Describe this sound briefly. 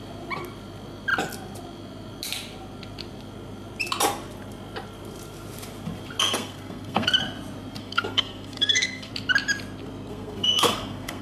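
A monkey's short, squeaky calls, some in quick falling runs, scattered among irregular sharp clicks and knocks, over a steady low hum.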